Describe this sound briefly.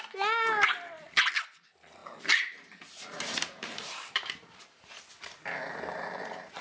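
Two English bulldogs, a puppy and an adult, play-fighting: growls and barks, with several high yelping calls that slide down in pitch, among bursts of scuffling.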